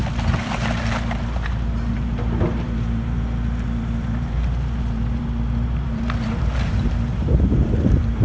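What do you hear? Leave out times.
SANY SY135C excavator's diesel engine and hydraulics running steadily under load as the bucket digs into shale.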